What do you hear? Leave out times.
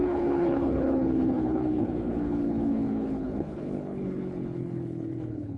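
2011 Kawasaki Ninja 250R SE parallel-twin engine through a full Graves race exhaust, pulling and easing off under way.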